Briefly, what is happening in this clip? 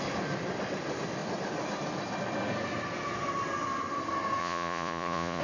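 Freight cars (gondolas and covered hoppers) rolling past close by, steel wheels rumbling and clicking over the rail joints.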